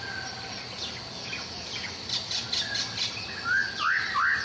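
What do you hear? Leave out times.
Songbirds chirping and calling.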